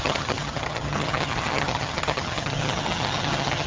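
Steady rain drumming on an umbrella held just over the microphone: a dense spread of small drop hits, with a low steady hum underneath from about a second in.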